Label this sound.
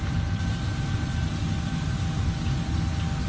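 machine hum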